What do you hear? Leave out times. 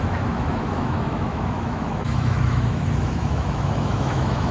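Steady road-traffic noise from passing cars, a low rumble under a broad hiss.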